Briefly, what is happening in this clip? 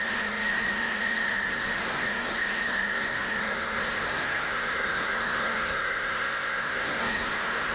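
Suzuki sports motorcycle engine running hard at steady high revs under loud wind rush on the onboard microphone.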